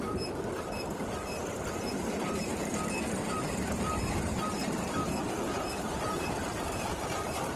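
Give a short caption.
McCormick-Deering threshing machine running empty, belt-driven from a tractor: a steady mechanical clatter of belts, pulleys and shakers.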